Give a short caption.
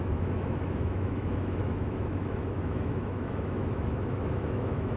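Steady road and wind noise inside a car's cabin at motorway speed.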